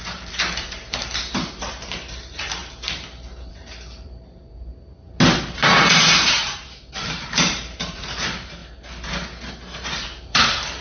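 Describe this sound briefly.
A metal utensil scraping and knocking on a metal baking tray, prying hardened dalgona sugar candy loose: a run of scrapes and clinks.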